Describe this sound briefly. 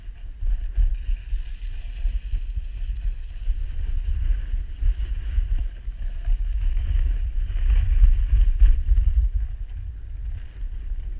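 Wind buffeting a GoPro's microphone on a fast run down a snowy slope: a heavy rumble that rises and falls.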